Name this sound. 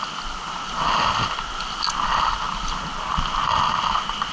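water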